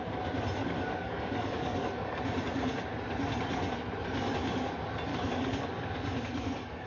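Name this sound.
train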